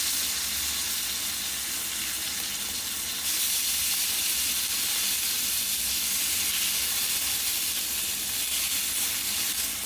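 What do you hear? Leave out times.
Lamb chops searing in oil in a hot cast iron skillet.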